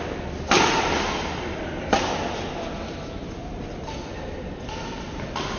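Badminton rackets striking a shuttlecock in a rally: three sharp hits, the first the loudest, with a gap of about a second and a half and then about three and a half seconds. Each hit rings on in the echo of a large hall.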